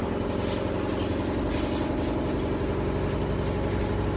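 Steady low mechanical hum, as of a motor running.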